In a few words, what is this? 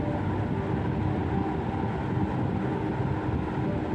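background noise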